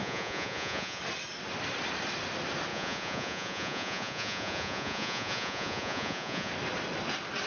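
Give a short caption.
Container flat wagons of a freight train rolling past, a steady loud rumble with wheels clattering over the rail joints.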